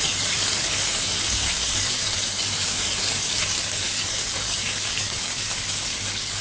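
Sliced onions sizzling in hot refined oil in a non-stick frying pan: a steady high hiss.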